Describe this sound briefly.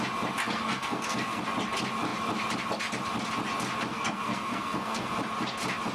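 Bagasse briquette press running, belt-driven, with a steady machine hum under a continuous rapid clatter.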